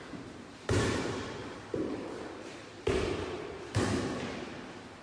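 Light air volleyball struck during a rally: five sharp hits about a second apart, the fourth one softer, each echoing in a large hall.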